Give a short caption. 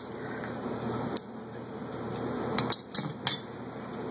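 Small metal parts clinking: float-bowl bolts and a nut driver knocking against each other and the Holley carburetor's metal body as the bolts are handled and fitted. It is a scatter of short, sharp clicks.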